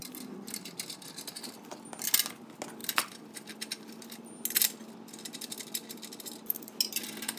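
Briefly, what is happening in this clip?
Steel bolts, nuts and washers clinking and knocking against a steel truck frame and a new bushing mount as the hardware is fitted by hand.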